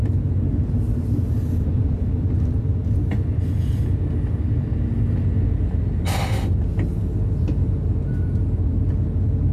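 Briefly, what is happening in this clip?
Steady low rumble of a vehicle on the move, engine and road noise together.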